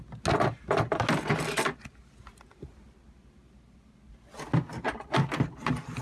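Handling noise as the opened iPad mini is picked up and moved: two bursts of quick clicks and clatter, one about half a second in and one near the end, with a quiet gap between.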